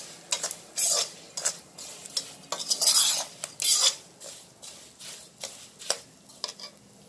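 A metal spoon stirs and scrapes a coarse roasted moong dal and nut mixture around an iron kadai: a run of gritty scrapes against the pan, louder in the first half and quieter toward the end.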